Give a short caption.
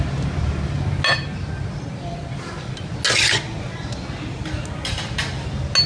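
Long-handled metal wok spatula scraping and clanking against a steel wok while stir-fry is scooped out onto a plate: irregular sharp clinks and scrapes, some in quick clusters, over a low steady hum.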